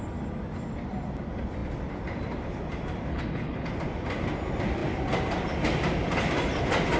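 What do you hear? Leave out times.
New York City Subway R142A train pulling into an elevated station.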